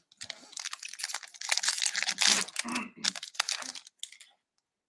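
Foil wrapper of a 2014-15 Upper Deck SP Authentic hockey card pack being torn open and crinkled by hand. It makes a dense crackle from about half a second in until about four and a half seconds, loudest in the middle.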